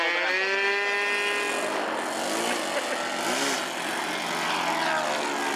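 Radio-controlled trainer plane's motor and propeller running, high and steady for about two seconds, then dropping lower with a few short throttle blips, and climbing again near the end.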